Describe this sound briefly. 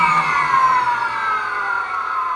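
Engines of a radio-controlled L-1011 TriStar model airliner running steadily with a high whine.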